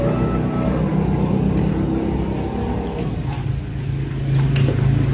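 A steady low mechanical hum, with a few faint clicks and one loud sharp knock about five seconds in; it cuts off suddenly at the end.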